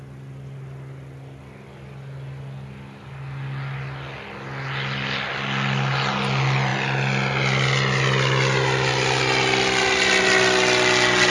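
Cessna 182 Skylane's piston engine and propeller at takeoff power, climbing out and growing steadily louder as it comes toward overhead. From about halfway in, a sweeping, phasing sound is laid over the steady engine note.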